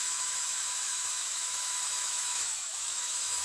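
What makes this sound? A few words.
rotary tool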